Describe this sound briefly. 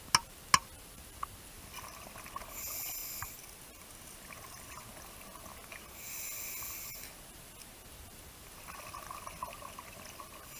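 Scuba diver breathing through a regulator underwater.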